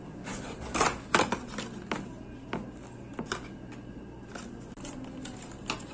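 Irregular light clicks and short rustles of small objects being handled in a small room, the loudest cluster about a second in, then scattered ones until the end.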